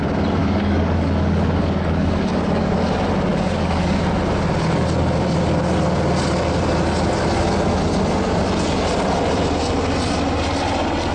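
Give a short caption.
Sikorsky UH-60M Black Hawk twin-engine helicopter flying overhead, its main rotor chopping over the turbine noise. The sound is steady.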